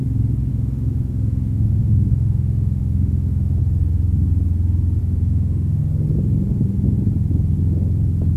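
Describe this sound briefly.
A steady low rumble from an engine running at an even pitch.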